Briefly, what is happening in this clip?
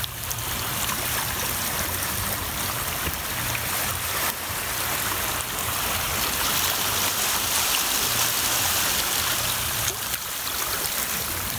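Small waves washing and foaming over shoreline rocks, a steady rushing of water, with wind buffeting the microphone in a low, fluctuating rumble.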